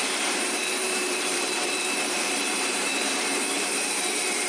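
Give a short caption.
Cable extrusion line machinery running in a factory hall: a steady, even noise with several thin, steady whining tones over it and no knocks or breaks.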